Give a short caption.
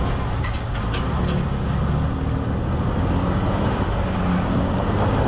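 Toyota Tundra pickup truck driving slowly along a dirt trail: a steady engine hum with tyre and trail noise, and a few scattered clicks.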